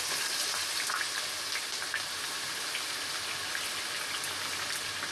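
Sliced raw onions sizzling in hot oil in a kadhai as they go in for deep-frying: a steady high hiss with scattered crackles and pops.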